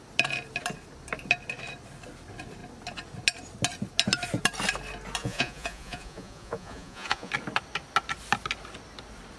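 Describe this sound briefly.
Irregular clicks and taps of kitchen utensils: a metal spoon clinking and scraping in a glass jar as garlic is stirred into yogurt, and a wooden rolling pin knocking on a wooden board as yuxa dough is rolled thin.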